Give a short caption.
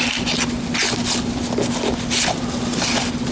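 Cardboard baseball trading cards being flipped and slid off a stack one by one, giving a scattered run of faint papery clicks and swishes.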